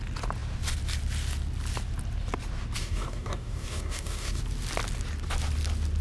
river Drava, Loka - dry stones, skin
Starše, Slovenia, 12 October 2014